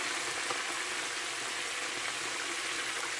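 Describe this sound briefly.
Pieces of boiled meat deep-frying in very hot oil, the oil sizzling and bubbling up around them.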